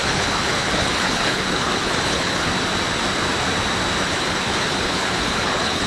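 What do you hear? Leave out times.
HobbyKing Walrus electric RC plane in flight: steady wind rush over the wing-mounted camera, with the thin high whine of the electric motor and propeller, which shifts slightly in pitch a few times.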